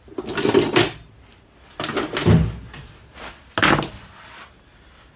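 Handling noises as a cable tie is fitted around a cordless drill's grip to lock its trigger on: three short bursts of rustling and scraping, the loudest a sharp knock about three and a half seconds in. The drill is not running.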